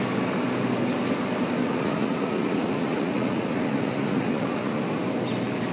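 Steady street ambience of slow electric taxis on a wet road: an even low hum with a hiss of noise over it and no distinct events.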